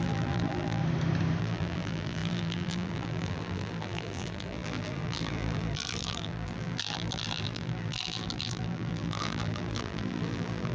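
Cats crunching dry kibble from plastic bowls, with a few short clusters of sharp crunches and clicks in the second half, over a steady low hum.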